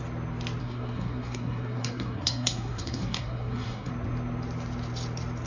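Small sharp clicks and crinkles of the packaging of a replacement HDMI port being opened by hand, scattered irregularly, the two loudest close together about two and a half seconds in. Underneath runs a steady low electrical hum.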